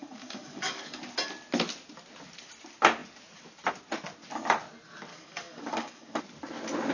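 Irregular knocks, clatters and scuffles from one-month-old Rhodesian Ridgeback puppies playing on a wooden floor, a plastic container among the things being knocked about.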